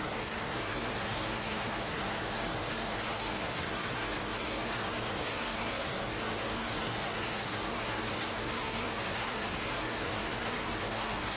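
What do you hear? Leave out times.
Steady, loud static hiss with nothing else in it.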